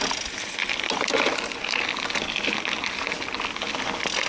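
Kellys Gate 50 bicycle riding over a gravel road: tyres crunching and the bike rattling in many small clicks, with a sharp knock about a second in.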